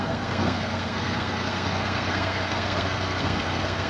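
Fiat 480 tractor's diesel engine running steadily with a low hum while hauling a trolley loaded with wood.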